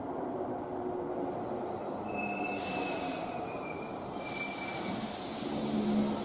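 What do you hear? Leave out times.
Keihan 2400 series commuter train pulling into an underground platform and braking to a stop: its motor whine falls in pitch early on as it slows, and high squeals from the wheels and brakes come and go several times until it halts.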